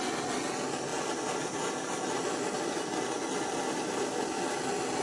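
Hand-held butane-propane blowtorch burning with a steady hiss, its flame heating the joint of a bandsaw blade for silver soldering.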